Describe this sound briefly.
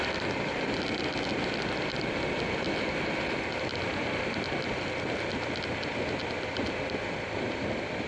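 Wind rush and road noise from a Buell 1125R's 1125 cc V-twin motorcycle being ridden at speed, the engine a steady drone under the wind.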